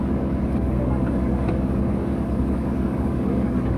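JCB 3DX backhoe loader's diesel engine running steadily under load, driving the hydraulics as the backhoe arm digs and swings.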